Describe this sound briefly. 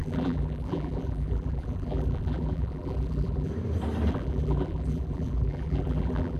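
Alstom Citadis X05 light rail tram running on its rails, heard from inside the passenger cabin: a steady low rumble with occasional clicks and knocks.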